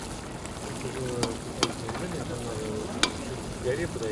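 Rice and water bubbling and sizzling in a kazan of plov over a wood fire while a metal skimmer stirs and smooths the rice. There are three sharp clicks during this.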